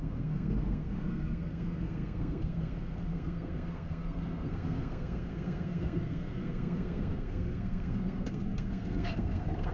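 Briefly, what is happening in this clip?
Seoul subway train running: a steady low rumble of wheels on track, with a few faint short squeals and clicks.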